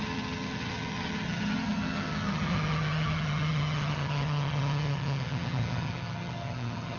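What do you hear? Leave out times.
Audi RS3 TCR's turbocharged 2.0 TFSI four-cylinder, fitted with a larger Garrett PowerMax turbo, making a full-throttle dyno pull.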